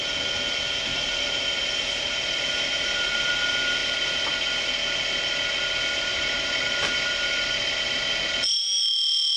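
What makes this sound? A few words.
tool grinder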